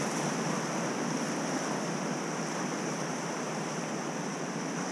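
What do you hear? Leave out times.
Whitewater rapids rushing and churning steadily around an inflatable raft.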